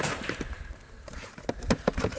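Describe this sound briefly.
Young feral pigs scrambling inside a wire-mesh cage trap.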